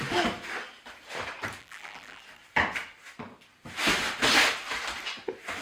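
A dog and a toddler playing with a rubber ball on a foam play mat: scattered knocks and rustling, with a sudden knock about two and a half seconds in and a louder stretch of rustling noise shortly after.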